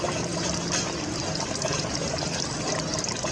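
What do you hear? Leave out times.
Steady, even outdoor noise like trickling or running water.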